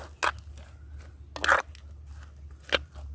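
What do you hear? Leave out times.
A steel spoon stirring raw banana slices in turmeric-and-salt water in a clay bowl: about five sharp clinks and knocks of the spoon and slices against the bowl, with a soft scraping rustle in between.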